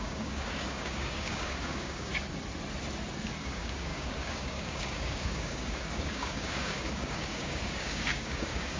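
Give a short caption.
Water spraying from a garden hose over rows of potted plants.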